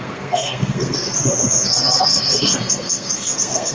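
High-pitched chirping trill, a run of short, evenly spaced pulses that starts about a second in and stops shortly before the end. Two brief scratchy hisses come about half a second in and again near the end.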